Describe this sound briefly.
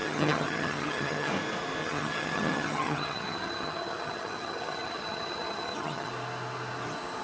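Sovol direct-drive 3D printer printing, its stepper motors whining in several steady tones that shift as the print head changes moves.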